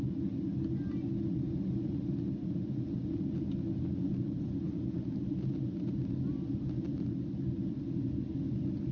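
Steady cabin noise inside a Boeing 767-300 airliner in flight: a continuous deep rumble of engines and airflow over the fuselage, even in level throughout.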